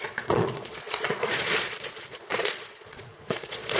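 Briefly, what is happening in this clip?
Clear plastic bag crinkling, rustling and tearing as a coiled XLR cable is unwrapped from it, with cardboard box handling and a few sharp clicks.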